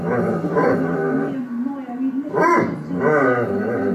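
A Weimaraner puppy and its older sister growling and barking at each other in play, with one loud bark about two-thirds of the way in.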